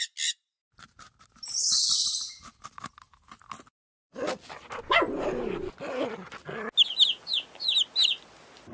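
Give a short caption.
A succession of different animal calls, changing abruptly from one to the next.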